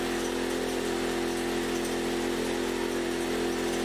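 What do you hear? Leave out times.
Air compressor running steadily, keeping the cylinder pressurized with air so the valve stays closed while the spring is off, with a hiss over the motor hum.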